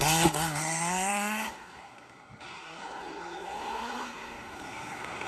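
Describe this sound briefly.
HPI Baja 5B 1/5-scale RC buggy's new 7.5 hp two-stroke gas engine, loud and revving hard as the car is driven, its pitch climbing and falling with the throttle.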